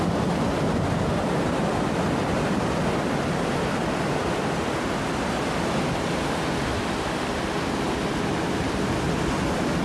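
Ocean surf breaking and washing up a sandy beach, heard as a steady, even wash of noise.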